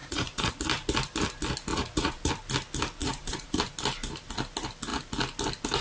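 Craft knife blade scoring a diamond-painting canvas with many small, rapid strokes, a faint scratching of about five strokes a second. The cuts are there to let air trapped in a bubble escape, so the canvas lies flat.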